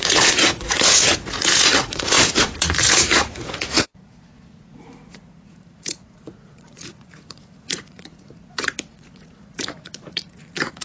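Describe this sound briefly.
Hands pressing and squeezing slime.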